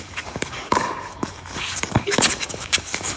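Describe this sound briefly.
A pickleball doubles rally.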